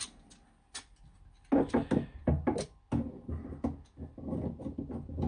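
Clicks and wooden knocks as a length of kitchen cornice is positioned and clamped onto the top of a wall unit, with the loudest knock about one and a half seconds in.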